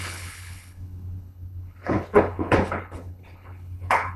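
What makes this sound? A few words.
air conditioner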